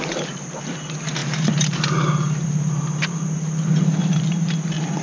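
Climbing gear (carabiners and cams) clinking on a harness, with scuffs of hands and shoes against the sandstone, over a steady low hum.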